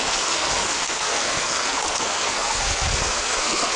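Shallow, fast river rushing steadily over a stony bed.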